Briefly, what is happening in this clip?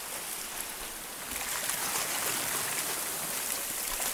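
Sea waves surging and washing through a rocky gully, swelling in two long washes.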